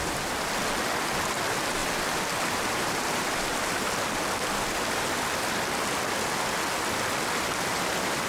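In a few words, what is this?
creek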